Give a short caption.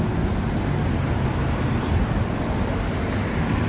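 Road traffic: cars driving past on a city street, with a steady hum of engines and tyres.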